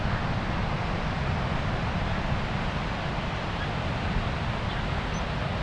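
Sea surf: waves breaking and washing up the beach, a steady rushing noise with a deep rumble underneath that swells a little in the first couple of seconds.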